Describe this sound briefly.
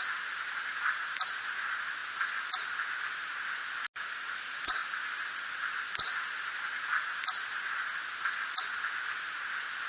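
Red bat (Myotis rufoniger) calls.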